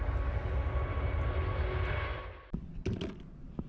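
Airbus A380's four jet engines at takeoff power: a loud steady rumble with a thin whine on top, which cuts off abruptly about two and a half seconds in. A few sharp clicks and knocks follow.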